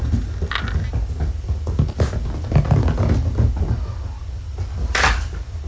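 Kittens' paws thudding on rubber floor mats as they run and play, a steady patter of soft thumps with a few sharp clicks. A short scraping rustle comes about four and a half seconds in.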